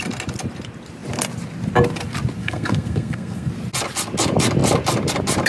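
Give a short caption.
Car wheel lug nuts spun off by hand.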